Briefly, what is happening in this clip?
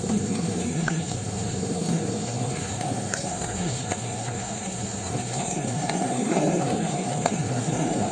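Steady insect chirring from the grass.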